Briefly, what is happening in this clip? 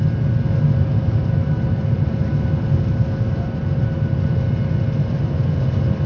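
Cabin noise inside a Boeing 737 jet airliner climbing after takeoff: the jet engines and rushing air make a steady, loud low rumble, with a few faint steady hum tones over it.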